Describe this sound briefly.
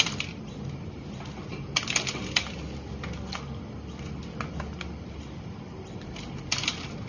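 Budgie pecking and cracking seeds from a millet spray: irregular quick, dry clicks, often in short clusters.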